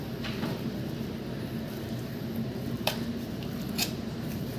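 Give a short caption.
A spoon clinking and scraping against a stainless-steel food pan.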